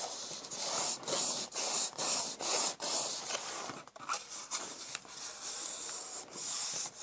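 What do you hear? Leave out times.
Hands rubbing and smoothing glued-down paper flat on a ring binder's cover.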